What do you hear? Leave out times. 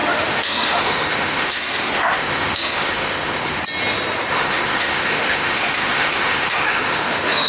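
Freight train rolling past.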